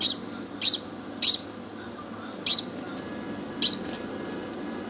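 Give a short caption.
A degu barking after mating.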